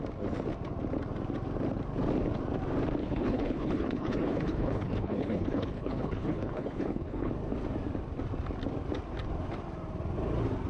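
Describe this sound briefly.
Yamaha Fascino scooter's single-cylinder engine running steadily on the move, over a continuous rush of wind and road noise.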